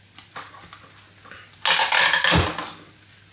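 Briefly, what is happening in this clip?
Sticky tape and cardboard being handled on a desk.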